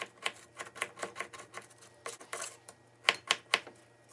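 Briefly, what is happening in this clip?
Kitchen knife chopping garlic on a cutting board.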